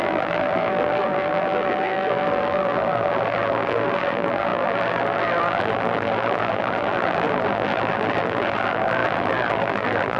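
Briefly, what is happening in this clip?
CB radio receiver on channel 28 with the band open.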